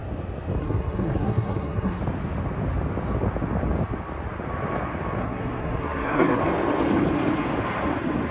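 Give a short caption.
Jet airliner taking off.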